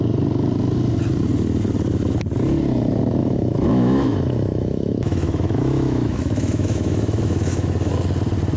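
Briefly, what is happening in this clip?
Can-Am DS 450 quad's single-cylinder four-stroke engine running under way, heard close from the machine itself.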